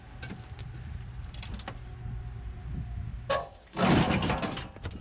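Metal hand truck being shifted across the ground: a few light knocks, then a sharp knock about three and a half seconds in and a loud scraping drag lasting under a second.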